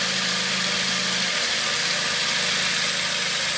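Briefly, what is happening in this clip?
Sieg X3 bench mill under CNC control cutting a metal block with a 1/2-inch end mill, 0.1 inch deep at 6 inches per minute.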